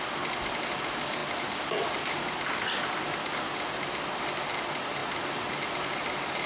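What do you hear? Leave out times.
Steady hiss of room noise.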